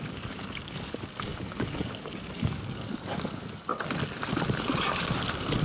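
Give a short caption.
Wind rushing over the action camera's microphone as a Scott Genius LT mountain bike rides a trail.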